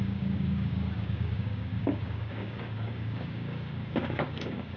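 Electric hair clipper running with a steady low buzz that slowly fades, with a few short sharp clicks about two seconds in and again near the end.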